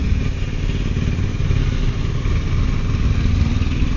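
Motorcycle engine running steadily while riding along, a low even rumble.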